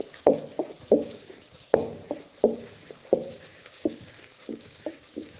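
A heavy stone pestle turned by hand in a traditional stone grinding mortar, knocking and grating against the stone as it crushes dry grated coconut and whole spices into masala. The knocks come about twice a second, loudest in the first half and softer near the end.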